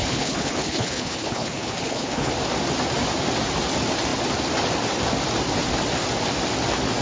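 Waterfall pouring over rock and splashing around a person standing under it: a steady, unbroken rush of falling water.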